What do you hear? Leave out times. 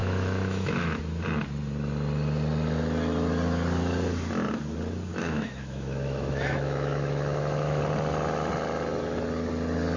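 Cummins L10 diesel engine of a straight-piped Leyland truck, heard from inside the cab while driving: a loud, steady engine note that shifts in pitch and breaks off briefly several times.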